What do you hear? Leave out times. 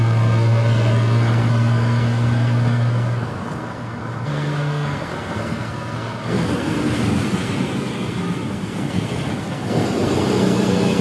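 Porsche Cayenne E-Hybrid's 3.0-litre turbocharged V6 engine heard over several driving passes. It starts with a steady engine note.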